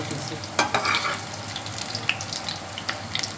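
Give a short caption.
Hot oil sizzling steadily around small batter fritters (phulkis for dahi bare) as they deep-fry, with many sharp spattering pops.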